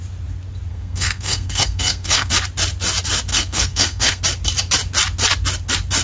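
Small wire brush scrubbing a gas furnace burner in quick back-and-forth strokes, about five a second, starting about a second in, to clear debris from the burner.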